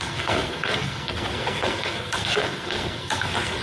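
Metal spoon stirring chunks of jaggery in water in a stainless steel saucepan, scraping and clinking against the pan about once or twice a second over a steady hiss, as the jaggery is dissolved into syrup.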